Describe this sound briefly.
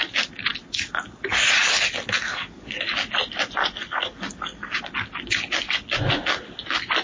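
Close-miked eating sounds: a person chewing, smacking and crunching mouthfuls of curry, rice and greens eaten by hand, in dense irregular clicks.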